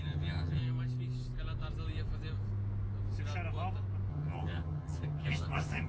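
Opel Corsa OPC's 1.6 turbo four-cylinder engine heard from inside the cabin while driving, a steady low drone whose pitch drops once about two seconds in and then holds steady.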